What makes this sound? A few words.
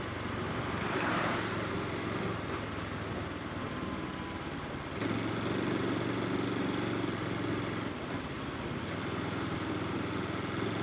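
motorcycle engine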